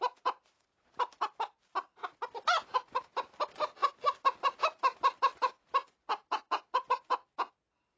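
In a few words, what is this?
chicken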